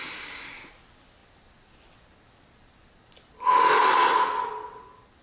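A person's slow, deep breathing: a long inhale through the nose that fades over about a second, a held pause of a couple of seconds, then a louder exhale through the mouth lasting about a second and a half, with a faint whistle through the lips.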